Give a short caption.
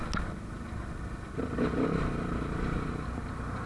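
AJP dirt bike's engine running steadily while riding.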